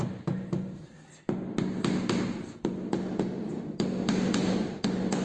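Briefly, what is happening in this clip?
Rubber mallet knocking on a large porcelain floor tile, a run of repeated dull knocks as the tile is bedded down and levelled into the mortar beneath it.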